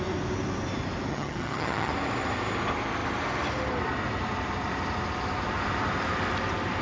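Steady low rumble of vehicle engines and traffic, with no clear events standing out.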